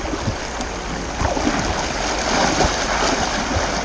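Water splashing and sloshing around a person's legs as he wades through a flowing creek, over the steady sound of the running creek, louder through the middle.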